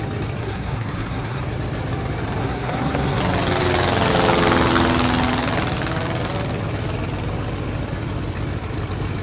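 Small propeller plane engine droning steadily as the plane takes off. It grows louder and dips in pitch as it passes close by about halfway through, then eases back.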